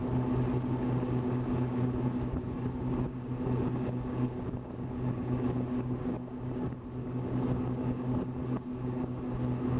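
A ferry's engine droning steadily while under way, a constant low hum over a rushing noise of water and air.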